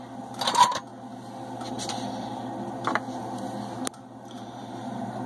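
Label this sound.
electrical hum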